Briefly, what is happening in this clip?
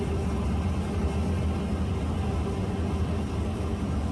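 Jet airliner engines running on the apron: a loud, steady noise with a constant high-pitched whine over a low hum.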